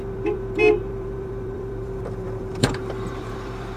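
Car engine idling, heard inside the cabin as a steady low hum with a level tone. Two short pitched sounds come about a second in, the second one loud, and a single sharp click sounds near the three-second mark.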